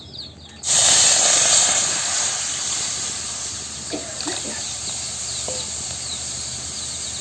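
Water poured into a hot, dry kadhai just used for roasting rice: a sudden loud hiss of steam starts about half a second in and slowly fades.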